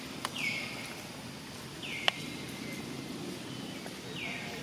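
Three faint, high animal calls, each sliding down in pitch and levelling off, with two sharp clicks, the louder one about two seconds in, over a faint steady outdoor background.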